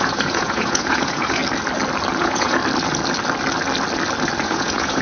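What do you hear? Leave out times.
Chicken curry in coconut milk simmering in a pan: a steady, soft bubbling with scattered small pops.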